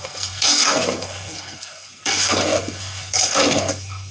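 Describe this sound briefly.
Metal spoon stirring and scraping chunks of mango in a steel bowl on a wood-fired clay stove.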